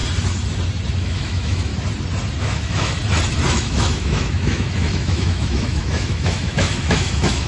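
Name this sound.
freight train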